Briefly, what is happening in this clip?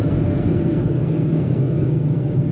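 Steady, loud rumble and rush of air heard from inside a minivan's cabin, with a faint hum.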